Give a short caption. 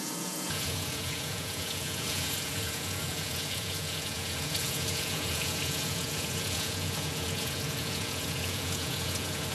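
Chicken and sliced onions sizzling and simmering in a frying pan, a steady hiss.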